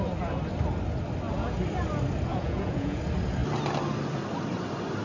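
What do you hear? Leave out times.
Busy street ambience: a steady rumble of traffic with scattered voices of passers-by talking in the background.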